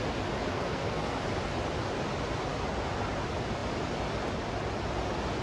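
Steady, even background hiss of a large indoor exhibition hall: ambient room tone with no distinct events.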